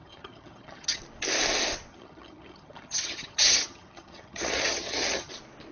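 A man slurping spicy mixed noodles with chopsticks: several loud slurps about half a second each, the longest near the end.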